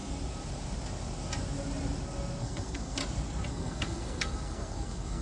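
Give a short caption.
Street traffic: cars passing through a city intersection with a steady rumble and tyre noise. A few sharp clicks come at uneven intervals through it.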